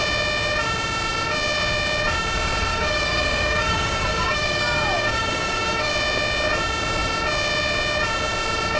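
German fire engine's two-tone siren (Martinshorn) sounding steadily, switching between a lower and a higher pitch about every three-quarters of a second. A steady high tone runs beneath it, and a short rush of noise comes near the end.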